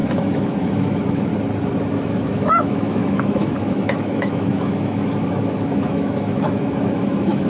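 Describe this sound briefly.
Light clinks of a plastic spoon against a dish as a toddler eats, over a steady low room hum.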